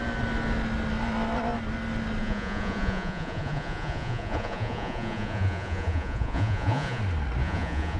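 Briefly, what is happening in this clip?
Kawasaki Ninja ZX-10R's inline-four engine running in traffic.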